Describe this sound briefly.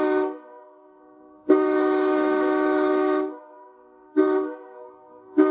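Nathan AirChime K3LA three-chime locomotive air horn sounding four blasts, long, long, short, long, the standard railroad grade-crossing signal. Each blast starts abruptly as a full multi-note chord.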